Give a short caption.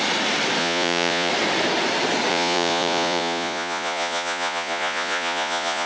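A train running.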